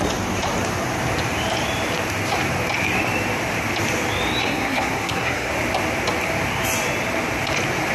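Baby macaque suckling from a plastic feeding bottle, making soft irregular clicks roughly once a second, with a few faint short high chirps in between.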